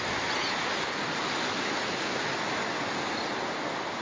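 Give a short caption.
Ocean surf breaking on a beach.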